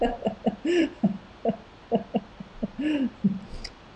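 A woman laughing: a long run of short breathy bursts, some with a rising-then-falling pitch.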